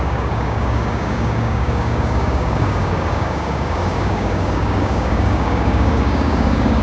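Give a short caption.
Road traffic noise, with a motor vehicle's engine growing louder.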